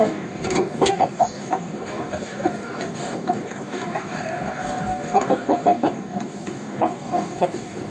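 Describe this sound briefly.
Chickens clucking: short, quick clucks in runs of three to five, coming several times.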